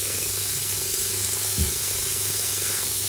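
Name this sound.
bath bomb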